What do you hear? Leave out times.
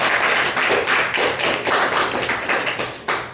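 A small audience clapping.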